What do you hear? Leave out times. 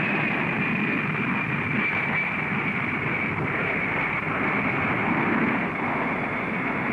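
Jet airliner engines running: a steady rush of engine noise with a thin high whine that slowly drops in pitch.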